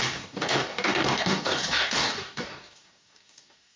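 SodaStream bottle of carbonated wine releasing its gas pressure: a loud hiss cuts off at the start, followed by about two and a half seconds of sputtering and clattering that dies away.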